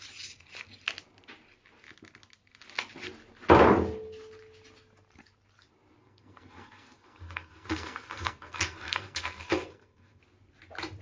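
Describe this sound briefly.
A pet red fox moving about in an empty bathtub: scattered knocks and scrapes.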